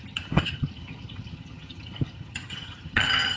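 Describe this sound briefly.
Cashews, almonds and dates frying in hot ghee in a metal kadhai, crackling, while a steel spoon stirs them and scrapes and knocks against the pan.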